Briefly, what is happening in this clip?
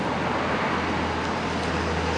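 Steady road traffic noise.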